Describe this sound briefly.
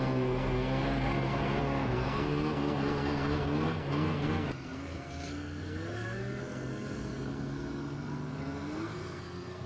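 Yamaha VK 540 snowmobile two-stroke engines running and revving, the pitch rising and falling.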